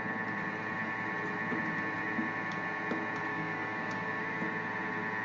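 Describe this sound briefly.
Thermomix food processor motor running steadily at speed 4, mixing a crumbly almond-sesame flour dough. It makes an even, high machine whine with a few faint clicks from the spatula turned in the lid opening.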